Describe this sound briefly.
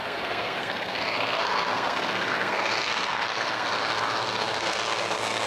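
Several Fokker Dr.1 triplanes flying low passes, their piston engines and propellers running together, with the pitch sliding down as each aircraft goes by.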